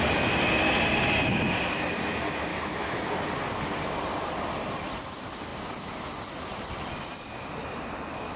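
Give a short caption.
Siemens Desiro electric multiple unit passing close by.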